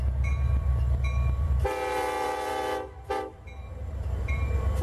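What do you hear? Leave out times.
Freight trains passing close by in a run of short clips that cut in and out abruptly: heavy diesel locomotive rumble and wheels on rail, with air horns sounding.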